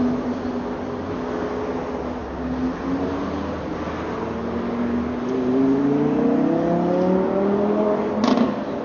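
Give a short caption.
City street traffic: a vehicle's steady hum.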